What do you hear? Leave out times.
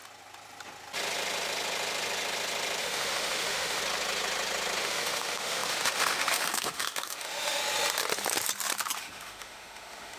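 Car engine idling while a tyre rolls over plastic toys, which crack and crunch in several bursts of snapping.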